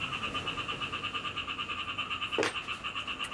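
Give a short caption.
Steady rhythmic animal calling.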